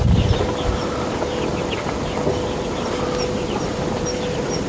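Outdoor ambience with small birds chirping in short, high, repeated calls over a faint steady hum, with a brief low rumble of wind in the first half second.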